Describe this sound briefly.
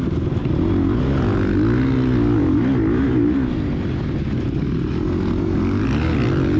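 The engine of a 2022 Gas Gas EX250F, a 250 cc four-stroke single-cylinder dirt bike, heard from on the bike while it races. The revs rise and fall continuously with the throttle and gear changes.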